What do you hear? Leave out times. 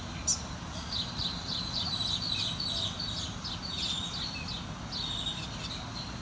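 Small birds chirping repeatedly over a steady low outdoor rumble.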